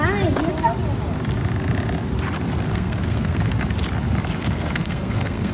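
A child's high voice trailing off in the first second, then faint steady outdoor background noise: a low rumble with a few light ticks.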